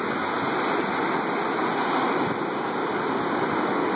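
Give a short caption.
Heavy storm surf breaking and washing up a sandy beach.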